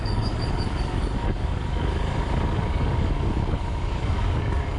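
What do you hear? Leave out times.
Royal Enfield Himalayan's 411 cc single-cylinder engine running steadily as the motorcycle rides along at city speed, mixed with wind rushing past the handlebar-mounted microphone, on freshly changed engine oil.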